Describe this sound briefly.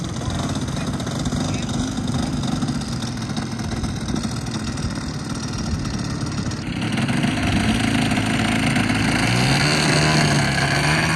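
Engine of a large radio-controlled aerobatic model airplane running at high power with a propeller, its pitch wavering with throttle.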